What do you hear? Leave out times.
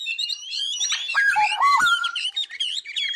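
Several songbirds singing and calling over one another: a dense, unbroken mix of quick chirps, whistles and squawks, with many short falling notes.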